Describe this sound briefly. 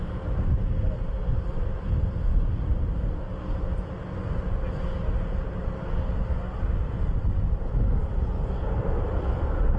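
Twin-turbofan Gulfstream G550 business jet landing and rolling out along the runway, heard at a distance: a steady jet rumble with a faint steady whine, with wind buffeting the microphone.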